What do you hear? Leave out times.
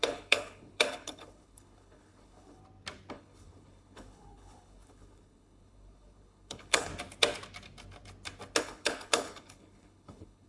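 Mechanical channel-selector push buttons on an old National mini TV being pressed, clicking and clacking.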